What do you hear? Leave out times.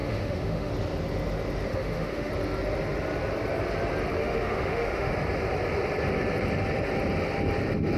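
Electroputere 060-EA (LE5100) electric locomotive running slowly along the track.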